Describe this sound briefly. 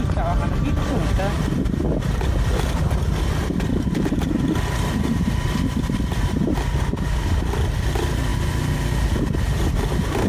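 Motorcycle engine running at a steady pace while riding, under heavy wind buffeting on the microphone.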